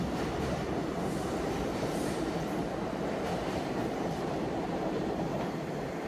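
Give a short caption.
R62A subway train pulling out of the station along the platform, loud and steady with wheel and track noise, a falling tone early on and short high hisses and squeals.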